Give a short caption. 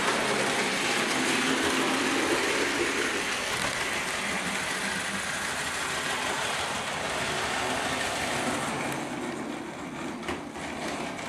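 Model Thomas the Tank Engine train running on its track: a steady noise from the small electric motor and the wheels on the rails.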